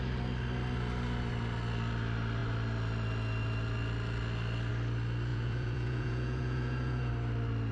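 ATV engine running at a steady cruising speed: a constant low drone whose pitch holds nearly even throughout.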